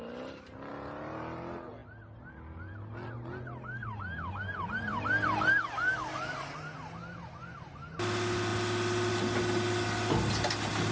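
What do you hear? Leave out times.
Tyres squealing as a car slides.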